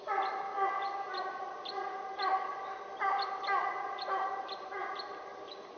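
Russian hound giving tongue on a chase: long, drawn-out baying notes, one after another with short breaks, the voice of a hound running game it has started.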